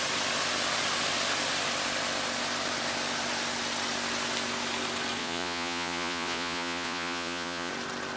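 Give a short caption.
Honda 2.5 hp engine pump running steadily while water from its hose rushes and splashes into a Keene highbanker's sluice.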